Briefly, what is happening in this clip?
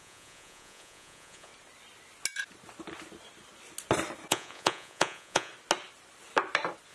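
Sharp metallic knocks on a rusty three-phase sewage pump's iron casing as it is worked apart: a single knock, a clunk.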